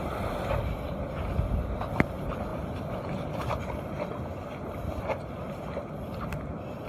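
Wind buffeting the microphone over surf washing across shoreline rocks, a steady rushing noise. A few sharp clicks break through it, the loudest about one and a half seconds in.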